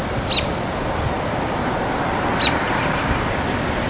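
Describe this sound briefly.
Low, steady rumble of distant SD40-2 diesel locomotives approaching.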